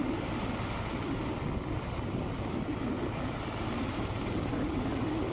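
Motorised dog, a small tracked snow tow, with its engine running steadily while it is under way through snow.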